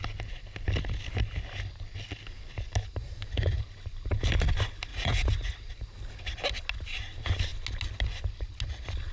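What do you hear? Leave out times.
Paddling an Itiwit 1 inflatable kayak: the double-bladed paddle dips and splashes into the water stroke after stroke. Water sloshes and drips against the hull in irregular splashes and clicks over a steady low rumble.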